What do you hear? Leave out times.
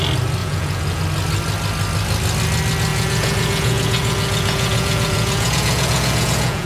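A tow truck's engine idles steadily, with a whine that shifts in pitch.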